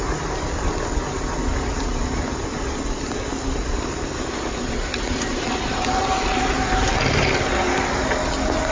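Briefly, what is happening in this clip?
Wind buffeting the microphone of a camera moving along at speed: a steady low rumble.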